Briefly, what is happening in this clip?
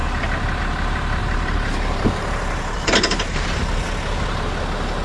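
Duramax diesel engine of a GMC Sierra pickup idling steadily.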